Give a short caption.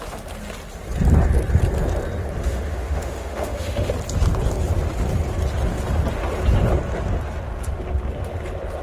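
Low rumble with scattered metal knocks and clanks.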